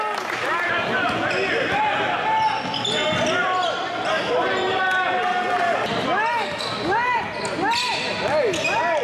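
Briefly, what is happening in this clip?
Live basketball game sound in a large gym: the ball bouncing on the hardwood court, sneakers squeaking and players' voices calling out.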